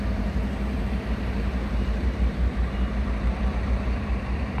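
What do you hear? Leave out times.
Several fire engines sounding their sirens and horns together as a salute, a chord of held tones with repeated two-tone pitch steps.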